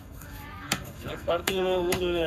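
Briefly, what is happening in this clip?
Large knife chopping a fish into chunks on a wooden chopping block.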